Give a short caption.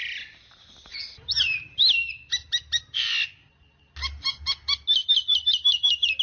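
Javan myna singing: fast runs of repeated chipping notes, with a long middle stretch of dense, varied, scratchy chatter.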